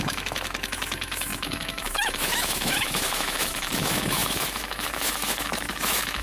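Tent fly sheet being pulled and draped over a dome tent, the nylon fabric rustling and crinkling in a dense run of rapid crackles, a little louder about two and four and a half seconds in.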